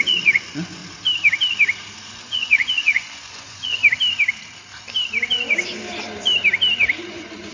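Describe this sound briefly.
Bird-like chirping.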